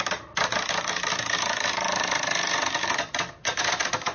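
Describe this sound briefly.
Two Infinity Nado spinning tops battling in a plastic stadium: scattered sharp clacks as they strike each other.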